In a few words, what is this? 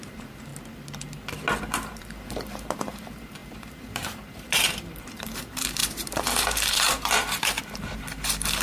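foil wrapper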